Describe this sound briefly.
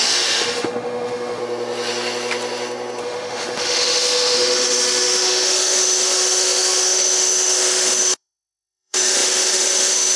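Electric pressure washer's motor and pump running with a steady hum.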